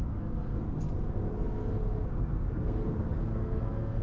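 Infiniti Q50 driving at highway speed: a steady rumble of engine and road noise with a faint even hum over it.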